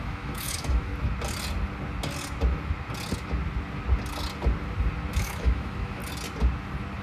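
Ratchet wrench being worked in repeated strokes, a short burst of clicking about once a second, over light knocks.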